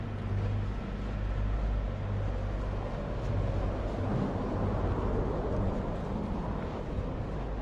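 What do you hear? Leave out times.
Snowstorm street ambience: wind on the microphone as a steady low rumble, with a car driving along the snow-covered street.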